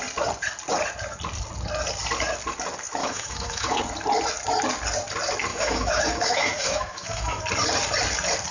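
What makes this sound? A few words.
frying eggs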